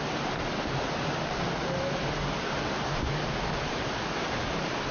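Waterfall rushing: a steady, even wash of falling water, unchanging throughout.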